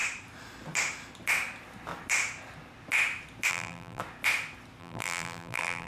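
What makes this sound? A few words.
finger snap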